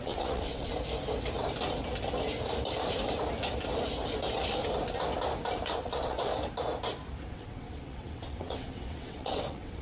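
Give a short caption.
Metal ladles scraping and clanging against carbon-steel woks as egg fried rice is stir-fried over high gas burners, with a steady rush of the flames and frying underneath.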